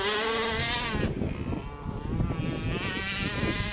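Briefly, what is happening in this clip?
Radio-controlled catamaran race boat with an RCMK gas engine, a high buzzing whine that rises and falls in pitch again and again as the boat runs back and forth across the water.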